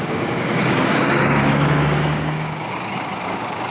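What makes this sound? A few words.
bus engine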